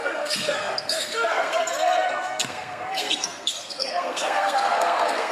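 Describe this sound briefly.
Basketball dribbled on a hardwood court in a large gym, the bounces repeating all through, under a continuous mix of voices from players and spectators.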